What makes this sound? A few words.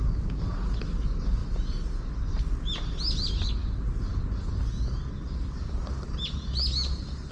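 bird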